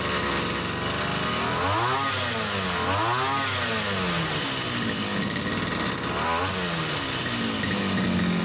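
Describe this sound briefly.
Small two-stroke brush cutter engine of about 28 cc, driving a propeller through a flexible shaft.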